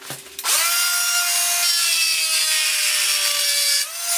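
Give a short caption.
A bi-metal hole saw in a drill spindle cutting through a thick steel disc: a steady machine hum with ringing, squealing tones from the cut.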